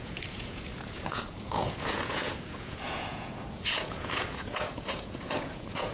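Mouth sounds of someone eating lobster tail meat straight from the shell: soft sucking and slurping, then a quick run of about six wet smacks and clicks in the second half.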